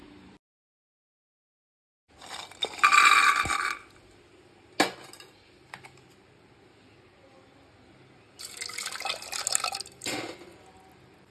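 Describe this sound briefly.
Ground masala paste and water poured from a steel mixer-grinder jar into a pressure cooker, splashing, with sharp clinks of the jar against the cooker.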